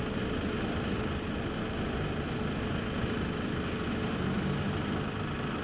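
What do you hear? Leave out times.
Street traffic noise from car and bus engines in slow-moving city traffic: a loud, steady, dense noise that starts abruptly a moment in.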